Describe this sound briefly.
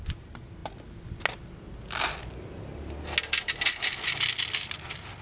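Dry cat kibble poured out onto a metal tray.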